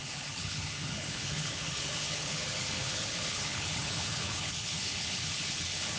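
Basketball arena crowd making a steady, hissing din as an away player shoots free throws in a tight finish.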